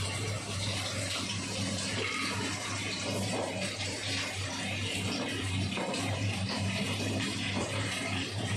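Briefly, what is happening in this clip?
Steady hiss of chopped onions frying in oil in a kadai on a slow-medium flame, over a low steady hum.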